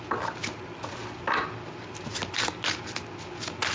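Tarot deck being shuffled and handled by hand: a scattered run of short, sharp card clicks, the loudest about one and a half seconds in, with several more in the second half.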